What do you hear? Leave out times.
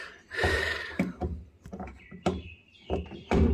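Clicks, knocks and rustles of pliers and a plastic hose being worked as the pressure-sensor pipe is pushed onto its fitting on a washing machine's plastic tub and clamped.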